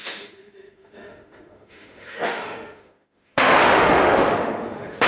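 Two gunshots about a second and a half apart, each very loud and ringing out long in a concrete hall, after a few light clicks and knocks of movement.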